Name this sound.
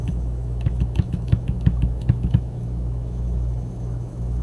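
computer keyboard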